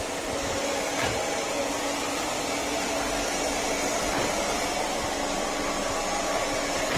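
Robot vacuum cleaner running, a steady whir of its fan and brushes, broken by three sharp clicks a few seconds apart.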